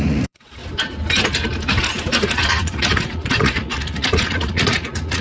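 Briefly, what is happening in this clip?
Red hydraulic floor jack being pumped by its handle under the front of a Club Car golf cart to lift it, a quick irregular series of clicks and clanks over a steady low hum.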